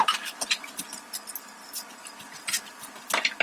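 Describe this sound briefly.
Kitchen things being handled on a countertop: irregular knocks, clinks and clatters of wooden cutting boards, dishes and utensils being moved and set down, in clusters with short pauses between.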